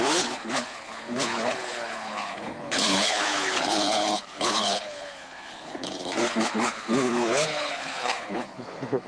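Dirt bike engine revving as the bike accelerates, its pitch climbing and dropping back again and again as the rider goes up through the gears.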